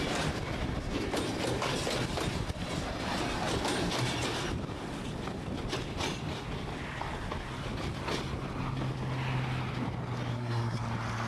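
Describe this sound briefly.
Loaded grain hopper wagons of a freight train rolling past, their wheels clattering over the rail joints.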